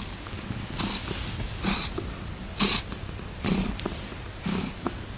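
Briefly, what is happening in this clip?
Domestic cat purring steadily.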